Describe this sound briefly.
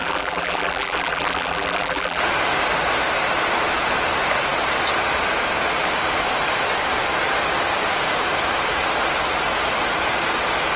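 Steady flight-deck noise of a Boeing 787-9 taxiing: an even rushing hiss that holds at one level throughout.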